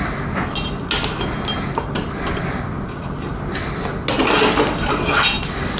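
Scattered metallic clicks and clinks as a hex wrench works the clamp bolts of a bicycle stem, then a longer scraping, rattling clatter past the middle as the handlebar is pulled out of the stem clamp.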